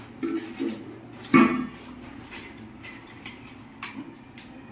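Stainless steel bowls and plates being handled, with a few short clinks and one loud knock about a second in, then light scattered crunches of chips being eaten.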